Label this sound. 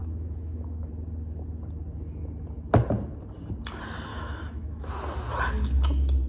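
crab shell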